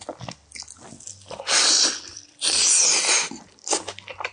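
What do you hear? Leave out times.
Close-miked chewing and biting of boiled oxtail meat on the bone: many small wet clicks of the mouth and teeth, with several louder sucking pulls as meat is stripped from the bones.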